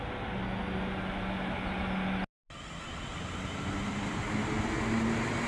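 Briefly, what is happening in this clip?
South Western Railway Class 450 Desiro electric train pulling away from the platform.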